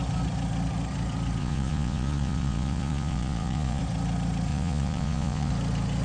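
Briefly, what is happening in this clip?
Volkswagen 1.6 SR four-cylinder engine idling steadily, heard up close in the engine bay, with a leak that the owner is listening for and cannot yet locate.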